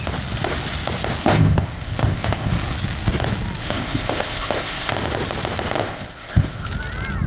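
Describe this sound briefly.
Fireworks display.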